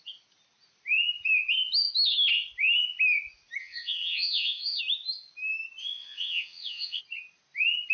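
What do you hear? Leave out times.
Oriental magpie-robin (kacer) singing.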